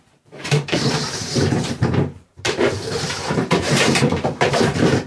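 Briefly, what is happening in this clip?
An upturned plastic stool being shoved and scraped across a hard floor by a dog trying to get at a ball underneath, with knocks against the wall.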